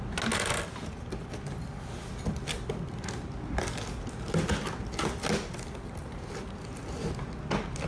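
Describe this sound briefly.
Cardboard carton being cut open.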